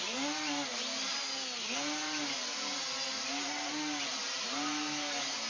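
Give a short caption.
Drone's electric motors and propellers buzzing loudly and steadily, the pitch repeatedly rising and falling as the motor speeds change.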